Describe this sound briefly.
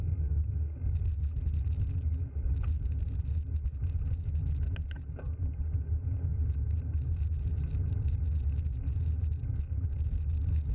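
Wind buffeting the microphone of a GoPro on a moving bicycle: a steady, loud low rumble, with tyre-on-road noise and a few small knocks from bumps in the surface.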